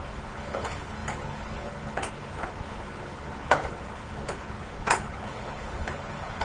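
Scattered light clicks and taps of small parts and tools being handled, irregularly spaced, with two sharper clicks about three and a half and five seconds in, over a steady low hum.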